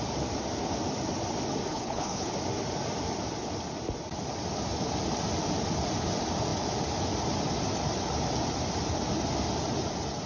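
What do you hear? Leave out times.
Rushing storm floodwater: muddy runoff pouring down a ravine and along a washed-out dirt road, a steady noise of water with no lulls.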